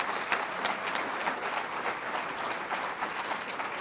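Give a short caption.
Audience applauding: many people clapping at once in a steady, dense patter.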